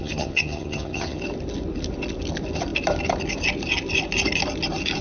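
Metal wire whisk stirring slime in a glass bowl, its wires clicking and clinking against the glass in a quick, irregular run that gets busier about halfway through and stops just before the end.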